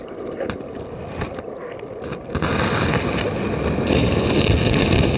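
River water rushing and gurgling around a camera held underwater, with a few sharp knocks. The sound grows clearly louder about two and a half seconds in.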